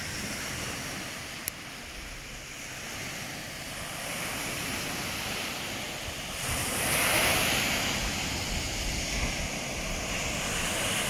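Small waves breaking and washing up a shingle beach, with wind on the microphone; the surf swells loudest about halfway through and again near the end. A single brief click a little after a second in.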